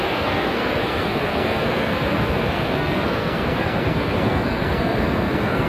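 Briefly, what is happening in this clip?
Steady rush of ocean surf breaking on a beach, mixed with wind buffeting the microphone.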